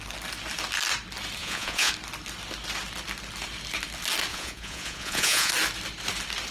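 Thin clear plastic polybag around folded clothing crinkling and tearing as it is pulled open by hand, in about five short bursts.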